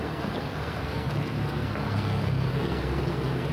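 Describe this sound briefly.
Pork sinigang broth boiling in a stainless steel pot: a steady bubbling hiss over a low hum.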